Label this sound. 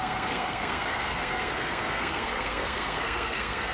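level crossing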